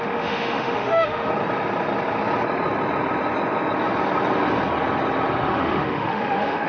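Fire engine running as it starts to roll out of the station bay, with a steady hum. Near the end its siren starts up, climbing sharply in pitch.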